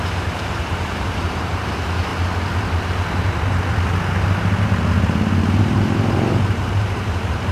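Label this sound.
crossing bell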